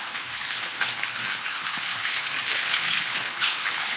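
Bone-in ribeye steak searing in a hot pan in its own rendered beef fat: a steady sizzling hiss with small crackles and pops.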